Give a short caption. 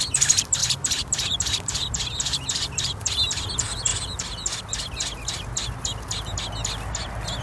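American robin nestlings begging.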